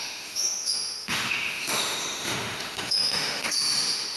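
Basketball bouncing several times on a hardwood gym floor, with many short high-pitched squeaks of basketball shoes on the court.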